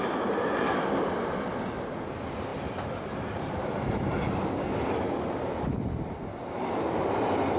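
Intermodal freight train passing through at speed close by: a loud, steady noise of wagon wheels on the rails. The noise briefly drops about six and a half seconds in.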